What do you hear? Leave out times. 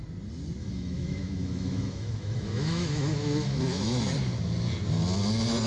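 Enduro motorcycle racing through a taped special test, its engine revving up and falling back again and again through the bends and gear changes.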